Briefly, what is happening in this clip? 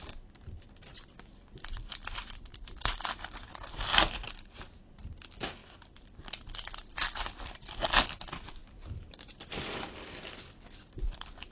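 Foil-wrapped trading card packs being torn open and their wrappers crinkled by hand, in short irregular bursts of tearing and crinkling.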